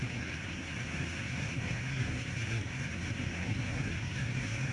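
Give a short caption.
Yamaha Raptor 700's single-cylinder four-stroke engine running steadily under load at cruising speed, with no marked revving or gear changes.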